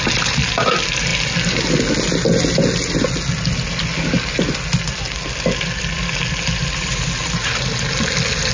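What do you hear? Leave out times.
Chicken and potato curry sizzling steadily in a pot over a wood fire, with scattered clicks and knocks of a ladle against the pot.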